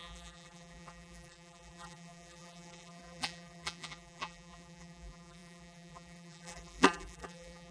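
Plastic clicks from handling an automatic perfume dispenser with its cover open. A loud single snap near the end as its plastic housing is shut.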